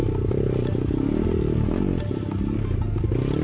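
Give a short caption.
Kawasaki KLX trail bike's small single-cylinder four-stroke engine ridden hard on a dirt trail, revving up and down with the throttle.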